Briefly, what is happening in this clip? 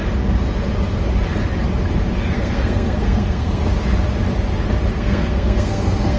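Steady low rumble of an idling vehicle engine, heard from inside the cabin.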